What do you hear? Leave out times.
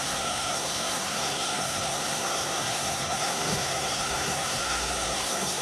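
Handheld hair dryer blowing steadily over freshly painted wood, drying the paint so it won't pull up under the black outlining.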